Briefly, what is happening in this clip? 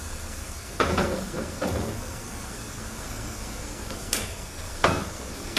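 A 48RE transmission valve body and its parts being handled and set down on a workbench: several short knocks and clicks.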